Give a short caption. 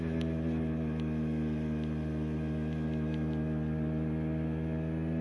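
Vespa scooter's engine running under steady throttle while riding.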